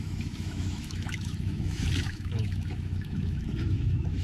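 Water splashing and sloshing at the side of the boat as a large striped bass is held in the water and moved back and forth to revive it before release, over a low steady hum.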